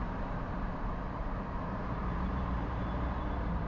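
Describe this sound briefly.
Steady road noise of a moving car heard from inside the cabin: tyre and engine rumble.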